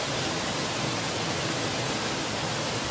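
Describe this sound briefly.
A waterfall about 8 to 10 metres high pouring into a rock-walled plunge pool: a steady, even rush of falling water.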